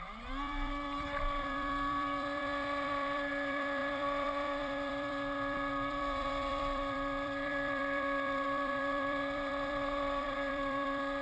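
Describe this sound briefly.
Electric motor and propeller of an RC airplane, heard from its onboard camera.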